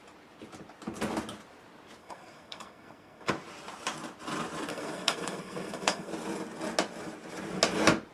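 A cardboard box being opened: a blade scraping along the taped top of the box, with rustling cardboard and sharp clicks. It is mostly scattered clicks and a short rustle at first, then dense scraping from about three and a half seconds in until just before the end.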